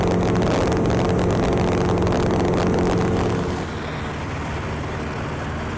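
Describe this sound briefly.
Just Aircraft Highlander light aircraft's engine and propeller running at high power in the climb after takeoff, a steady drone.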